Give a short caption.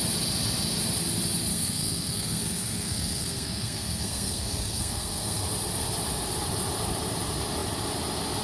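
Heavy harvest machinery running steadily under load: a combine harvester's engine and threshing gear with a tracked tractor alongside, a low engine hum under a steady high hiss.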